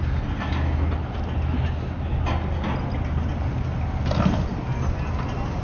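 Steady low hum of city street traffic at an intersection, with a few faint clicks and knocks over it.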